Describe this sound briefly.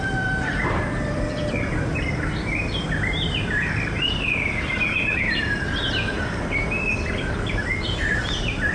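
Birds calling: many short chirps and whistled, sliding notes overlapping throughout, over a steady low background noise.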